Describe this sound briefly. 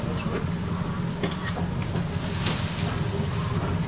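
Boat motor idling steadily with a low, even hum, with a few faint short clicks over it.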